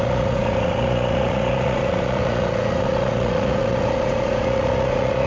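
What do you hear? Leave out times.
Honda Rubicon 520 ATV running at a steady riding speed, its engine holding a steady pitch with a high drone on top.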